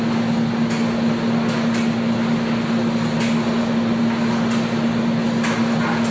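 Laundry-room washers and dryers running: a steady, even machine hum with faint light clicks at irregular moments.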